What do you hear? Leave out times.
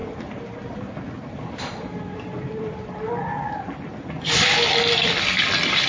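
Tofu frying in hot oil in a wok.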